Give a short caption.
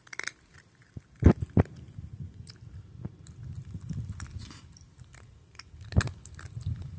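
A domestic cat eating dry kibble from a bowl, very close: irregular crunching bites and chewing.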